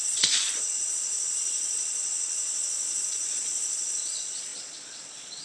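A steady high-pitched drone of insects, easing slightly near the end. About half a second in comes a single short, sharp puff, which is a dart being shot from a blowpipe.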